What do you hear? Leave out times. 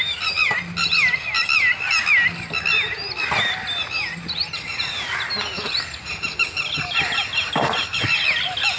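Many small birds chirping continuously in quick, repeated high calls.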